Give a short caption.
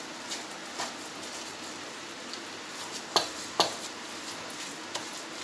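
A spatula stirs a coconut, milk and ghee mixture in a non-stick kadai, with irregular clicks and scrapes against the pan over a steady sizzle.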